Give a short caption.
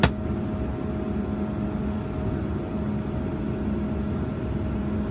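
Steady cabin noise inside a Bombardier CRJ-200 climbing after takeoff: the drone of its rear-mounted General Electric CF34 turbofans mixed with rushing air.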